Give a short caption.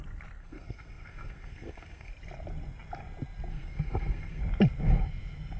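Muffled underwater sound heard through a submerged waterproof camera housing: a constant low rumble of moving water, with a handful of sharp knocks and clicks scattered through it.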